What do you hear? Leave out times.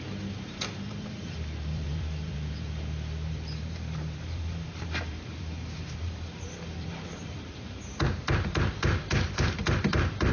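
Hammer driving nails into a window frame.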